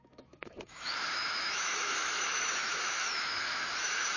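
Power drill with its bit in a thin plastic storage-bin lid. After a few short clicks, about a second in, it starts and runs steadily with a high whine whose pitch steps up and down slightly. It cuts off abruptly at the end.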